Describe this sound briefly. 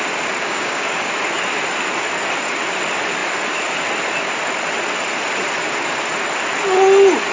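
Shallow river rapids rushing steadily over stones.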